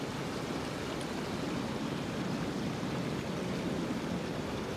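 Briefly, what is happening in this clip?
Steady rush of running water, unbroken and even in level.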